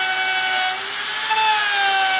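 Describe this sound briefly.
Makita trim router running while its bit cuts along the edge of a particleboard panel.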